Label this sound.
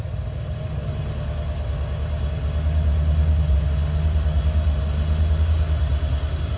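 car engine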